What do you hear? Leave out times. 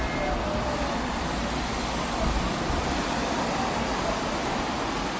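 Street traffic ambience: a motor vehicle's engine rumbling under a steady hiss of road noise.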